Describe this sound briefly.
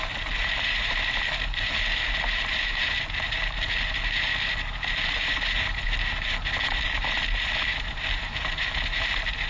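Motorcycle riding along a road.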